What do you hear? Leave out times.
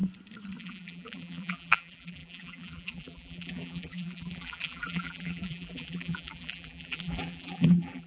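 Muffled underwater water noise with a low steady hum, broken by scattered clicks and knocks.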